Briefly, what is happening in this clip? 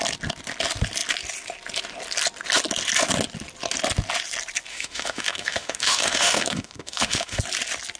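Foil trading card pack wrappers crinkling and tearing as packs are ripped open by hand, in irregular bursts.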